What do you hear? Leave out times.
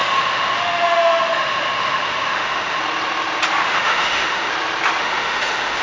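Regional electric multiple unit running through a level crossing and moving away.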